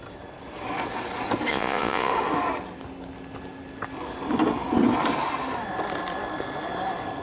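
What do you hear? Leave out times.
Traxxas TRX-4 scale RC crawler's 21T Titan electric motor and geared drivetrain whining faintly as the truck crawls over rock.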